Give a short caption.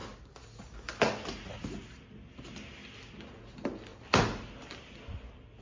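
Scissors cutting the packing tape on a large cardboard shipping carton and the carton's top flaps being pulled open.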